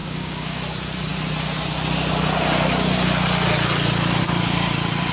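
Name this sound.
motor vehicle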